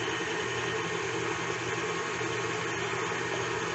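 Electric mixer running steadily at an even speed, whipping shea butter lotion.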